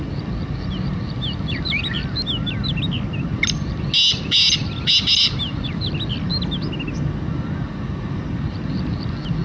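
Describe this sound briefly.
Black francolin calling.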